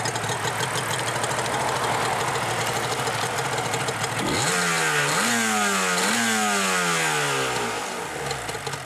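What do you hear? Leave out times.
Yamaha R1-Z's 250 cc two-stroke parallel twin idling steadily through its stock exhaust.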